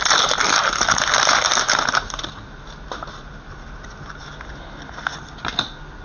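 Wrapper of an Upper Deck Champs hockey card pack crinkling and tearing as it is opened by hand, for about two and a half seconds. Then a couple of light clicks as the cards are handled.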